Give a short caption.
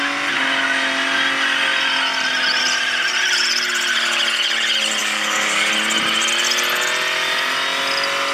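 Ford AU Falcon sedan doing a burnout: the engine runs at high revs while the rear tyres spin and screech against the bitumen.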